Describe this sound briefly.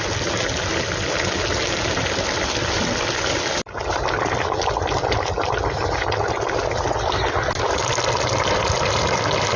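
Chicken karahi curry bubbling at a steady boil in an aluminium pot.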